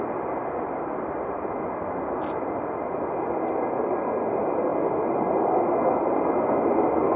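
Fighter jet engine noise, a steady rushing sound with no distinct tone, growing gradually louder over the second half.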